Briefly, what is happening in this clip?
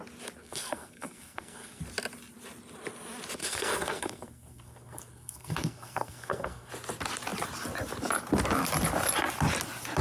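Puppy rolling and squirming on a wooden floor: scattered scuffs, clicks and rustling.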